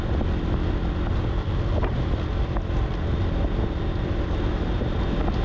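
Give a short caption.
Wind buffeting the microphone of a moving motorbike, a steady rushing noise with a low, even engine hum underneath.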